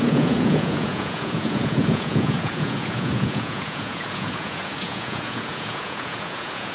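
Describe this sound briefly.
Steady rain with three long rolls of thunder.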